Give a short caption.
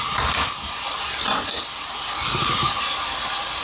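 Kitchen utensils clacking as they are set down one by one on a tray-type utensil rest, over the steady sizzle of food frying in a pan.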